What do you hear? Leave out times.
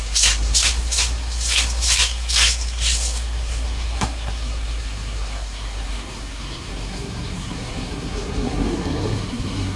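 Salt and pepper grinders being twisted over a pan of mushrooms sautéing in butter and olive oil.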